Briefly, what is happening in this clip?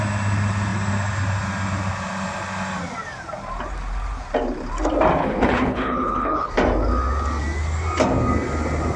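Cat 950H wheel loader's diesel engine working hard, revving up and easing off several times as the machine pushes and lifts snow.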